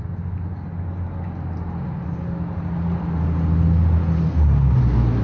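A motor vehicle's engine runs close by as a low, steady hum that grows louder and changes pitch about three-quarters of the way through. Faint crunching from a dog chewing a raw chicken leg quarter sits under it.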